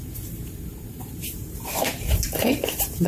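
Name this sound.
clicking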